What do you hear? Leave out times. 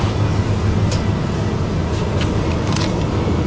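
Steady low mechanical hum of supermarket refrigeration beside an open chiller case, with a few light rustles of plastic packaging being handled.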